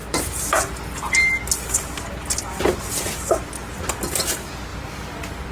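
A plastic spoon stirring shredded raw butternut squash in a stainless steel mixing bowl: soft scraping with a few sharp knocks of the spoon against the bowl's side.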